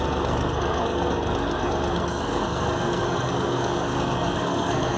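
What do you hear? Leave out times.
Refrigerant hissing steadily as it is vented out of a car's AC system through a manifold gauge set, purging the old charge before a refill. The car's engine idles underneath.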